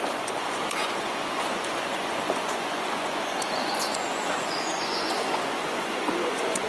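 Steady rushing of running water from the mountain stream below the trail, with one sharp click about half a second in and a few fainter clicks near the end.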